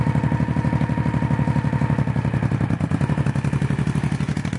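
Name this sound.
motorcycle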